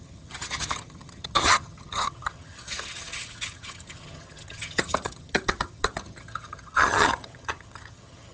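A plastic avocado-shaped case being handled and prised open by hand: irregular crunchy clicks and scrapes. The loudest burst comes about seven seconds in, as the case is opened.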